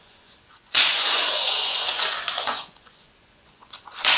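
Snap-off utility knife blade slicing through a polystyrene foam (thermocol) plate: two scraping cutting strokes, the first starting sharply about a second in and lasting about two seconds, the second starting sharply near the end.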